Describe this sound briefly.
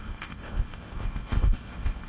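Footsteps crunching on a loose gravel road at a steady walking pace, with sharp clicks among the steps, over low wind rumble on the microphone.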